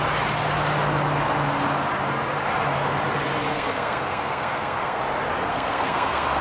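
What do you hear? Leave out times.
Steady highway traffic noise, tyre and engine sound blended into an even wash.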